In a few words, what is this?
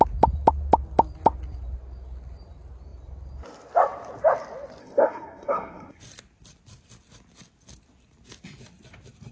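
clicks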